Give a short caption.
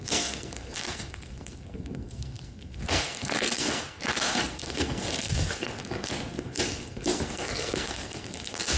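Glossy slime mixed with foam beads being kneaded and squeezed by hand, giving irregular squishy pops and crackles.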